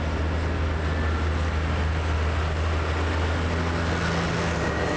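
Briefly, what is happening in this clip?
A line of diesel tractors driving past one after another, their engines running steadily.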